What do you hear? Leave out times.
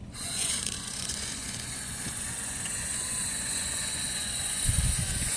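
Electric motors and plastic gear trains of a LEGO Technic RC off-road car whining as it drives.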